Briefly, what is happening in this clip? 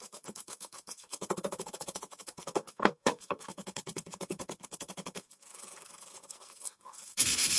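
Sandpaper rubbed by hand along a wooden axe handle: a rapid run of short rasping strokes, after a few sharp knocks.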